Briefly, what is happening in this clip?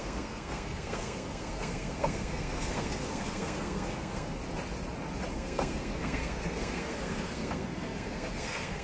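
Empty freight box cars rolling past on the rails.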